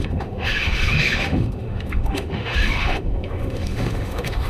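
Water sloshing and splashing against a boat's hull, in uneven swells.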